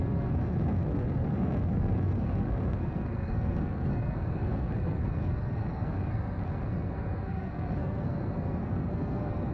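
Multirotor drone's motors and propellers running in flight, heard from an action camera mounted on the drone itself. A steady whine of several tones over a loud low rumble.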